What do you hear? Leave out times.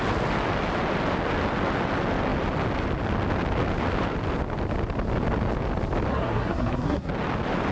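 DJI Phantom 2 quadcopter in flight, heard from its onboard GoPro: a steady rush of wind and propeller wash.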